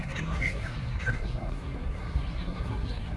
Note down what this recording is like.
Sitting in the park, Birdsong.Sunny afternoon, Please turn up the volume a little, Binaural recordings, Sony PCM D100 + Soundman OKM II